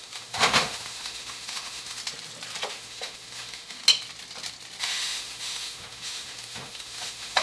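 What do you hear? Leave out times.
Karaage (Japanese fried chicken) sizzling in a frying pan as it is stirred, giving up its meat juices.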